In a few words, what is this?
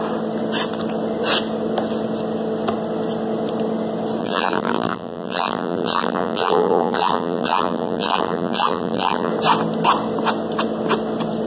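vegetable peeler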